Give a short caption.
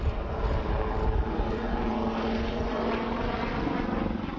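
Westland Lynx helicopter with twin turboshaft engines flying display manoeuvres overhead: steady rotor and turbine noise.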